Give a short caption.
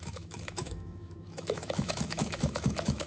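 Wire whisk beating eggs, sugar and vanilla in a glass bowl, its wires clicking against the glass.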